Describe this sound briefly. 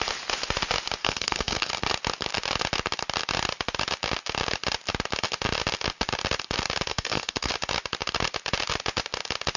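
Winda 'Happy Panda' ground fountain firework hissing as it starts spraying sparks.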